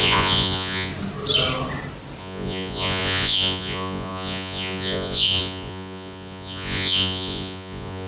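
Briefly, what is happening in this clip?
House sparrows chirping.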